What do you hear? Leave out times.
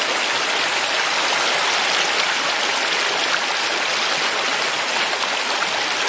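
Water of a shallow, rocky stream rushing and splashing over stones in a steady, even rush.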